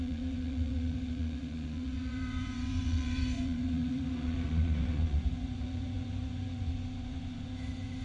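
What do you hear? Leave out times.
5-axis CNC router spindle running and cutting a wooden workpiece: a steady hum over a low rumble, with several louder passes of high-pitched cutting whine as the cutter bites into the wood.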